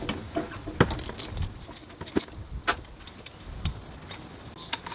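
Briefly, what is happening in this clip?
Irregular clicks and metallic clinks of hand tools and parts being handled while working on a scooter's front end, with no steady rhythm.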